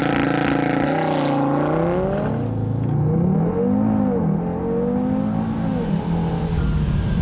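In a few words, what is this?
car engine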